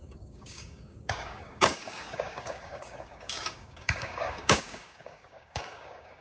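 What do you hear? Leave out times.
A shotgun being handled between shots: a run of sharp clicks and knocks, two of them louder than the rest.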